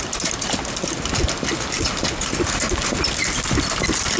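Harness trotter's hooves clip-clopping on a gravel track as the horse trots pulling a sulky, a quick run of sharp hoofbeats getting louder toward the end as it comes closer.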